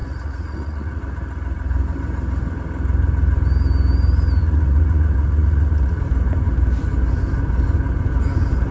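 Car engine idling, heard close behind the tailpipe as a steady low exhaust rumble that gets louder about three seconds in.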